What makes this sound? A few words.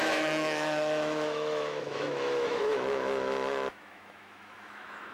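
rally car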